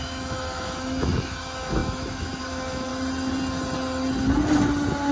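Stellar 7621 service-truck crane's hydraulic system running as the boom lowers: a steady whine that steps up slightly in pitch about three-quarters of the way through.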